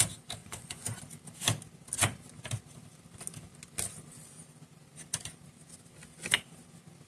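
Irregular sharp plastic clicks and knocks, about seven of them, as a small plastic cooling fan and its wire connector are unclipped and pulled out by hand.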